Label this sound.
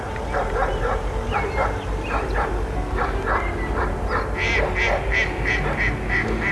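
goose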